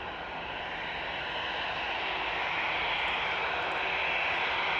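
Twin jet engines of an Airbus A320-family airliner at low taxi power, a steady whining hiss that grows gradually louder as the jet turns toward the listener.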